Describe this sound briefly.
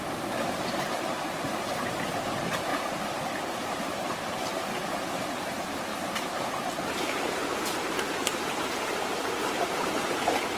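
River water rushing steadily over stones in a shallow rapid.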